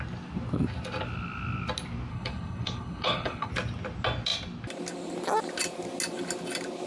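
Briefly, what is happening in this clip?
Adjustable steel wrench clicking and clinking against a brass drain valve as it is turned tight into the compressor tank, in irregular sharp metallic taps.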